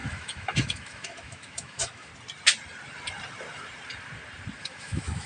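Shells clicking and knocking against each other as freshly gathered scallops are handled and opened with a knife: a few short sharp clicks, with some low thuds near the end.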